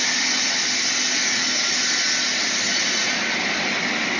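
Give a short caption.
Small sliding table saw running steadily.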